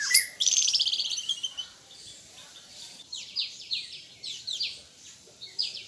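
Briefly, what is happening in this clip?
Small birds chirping in quick series of short, high notes.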